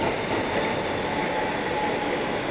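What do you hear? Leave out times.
Inside an R160 New York City subway car running under way: a steady rumble and rush of wheels and motors.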